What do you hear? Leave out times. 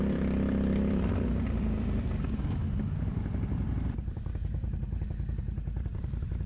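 ATV engines running and revving, their pitch rising and falling with the throttle.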